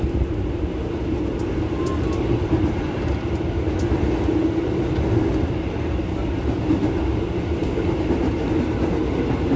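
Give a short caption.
Electric commuter train heard from inside the carriage, running steadily at speed: a constant hum and rumble from the wheels and traction motors.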